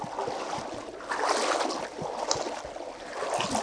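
A person wading through shin-deep muddy floodwater, the water sloshing and splashing around the legs in surges with each stride.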